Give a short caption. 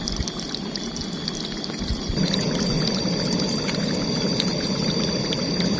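Battered tofu pieces frying in hot oil in a small camping pan.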